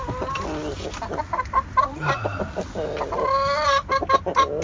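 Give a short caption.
Chickens clucking in a coop, a flock of hens with a rooster, with scattered knocks and scuffs among the calls.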